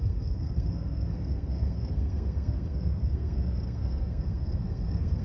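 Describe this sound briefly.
Low, steady rumble of a Union Pacific diesel locomotive during switching.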